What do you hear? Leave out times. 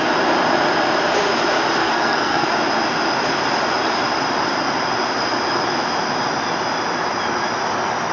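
Toronto Flexity Outlook low-floor streetcar rolling past on its rails: a steady rumble of wheels on track.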